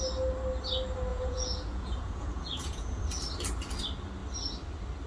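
A bird chirping faintly in the background, short high chirps repeated every half second or so. A few light clicks about two and a half to three and a half seconds in, as pins are taken from a magnetic pin holder.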